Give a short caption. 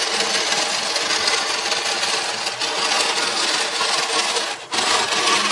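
Vertical band saw cutting a 1/8-inch aluminium sheet, running in three long stretches that each start and stop abruptly.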